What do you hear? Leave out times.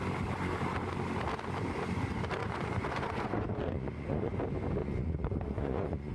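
Motorcycle engine running as it is ridden, with wind buffeting the microphone.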